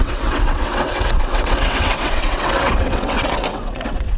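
Electric motor and propeller of a SebArt Miss Ultimate 50E model biplane running at low throttle while it taxis on tarmac: a steady, noisy whirr over a low rumble.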